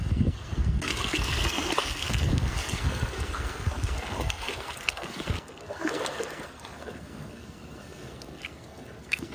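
Water sloshing and trickling as a hand gropes in a shallow rocky tide pool and lifts a sea cucumber out. Wind buffets the microphone through the first half.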